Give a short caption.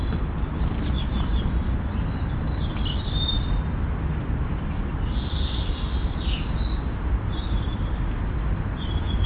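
Small birds chirping with short high calls, scattered throughout.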